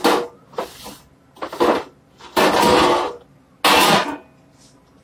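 Handling noise close to the microphone: five loud bursts of clattering and rustling as items are moved and set down, the last two starting with a sharp knock.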